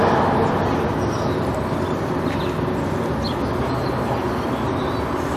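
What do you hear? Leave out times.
Steady low machinery hum from a large bulk freighter passing close by.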